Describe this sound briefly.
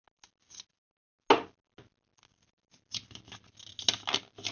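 Crinkling and tearing of a Kinder Surprise egg's foil wrapper being unwrapped by hand, in quick crackling rustles.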